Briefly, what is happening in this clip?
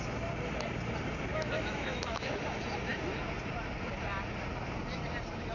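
Inside a passenger carriage of the Bernina Express train: a steady low rumble of the train running along the track, with indistinct chatter of other passengers.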